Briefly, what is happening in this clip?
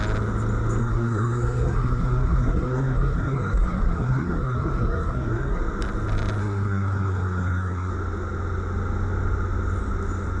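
Steady in-cabin driving noise of a car: a continuous low engine drone with tyre and road hiss on a wet, slushy road, and a few faint clicks.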